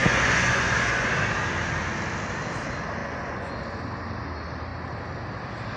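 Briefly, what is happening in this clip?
London double-decker bus pulling away from a stop and driving off, its engine and rushing road noise fading as it goes.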